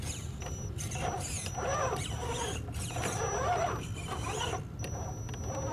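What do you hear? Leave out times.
Electric motor and geared drivetrain of a 1/10-scale RC rock crawler whining in short, uneven pushes as it crawls over rock, the pitch rising and falling with the throttle, with scattered clicks.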